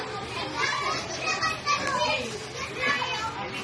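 A group of first-grade children talking and calling out all at once, their high voices overlapping into a steady classroom din.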